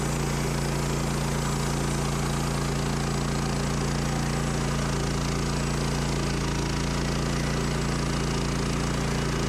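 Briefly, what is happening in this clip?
Small gasoline engine of a Frontier OS31 portable band sawmill running steadily under throttle.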